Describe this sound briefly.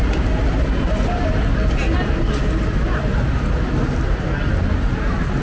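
City street ambience: a steady low rumble of passing traffic with people talking nearby.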